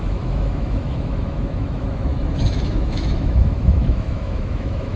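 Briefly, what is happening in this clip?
Railway platform ambience with a steady low rumble while a Zentralbahn electric train stands at the platform, and a few faint ticks.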